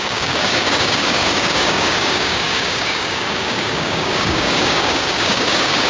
This is the sound of Weymouth beach approaching dusk, recording the sea gently encroaching further inward.